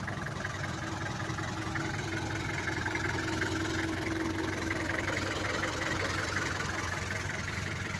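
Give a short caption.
Pickup truck engine idling steadily.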